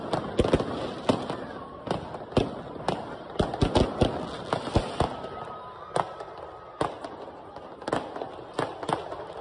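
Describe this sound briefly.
Fireworks going off overhead.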